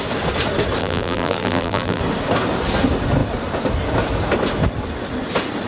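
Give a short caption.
Queensland Rail A10-class steam locomotive No. 6 running along the track, heard from its footplate: a steady rumble and wheel-on-rail clatter.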